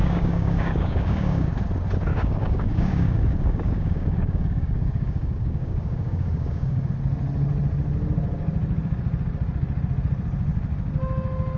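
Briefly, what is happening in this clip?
Vitacci XMT 250 motorcycle engine and road rush slowing to a near-stop idle.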